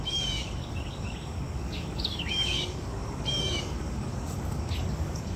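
A songbird calling in the trees: a short high chirping phrase repeated about three times over a low steady background rumble.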